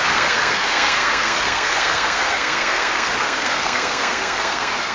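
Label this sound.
audience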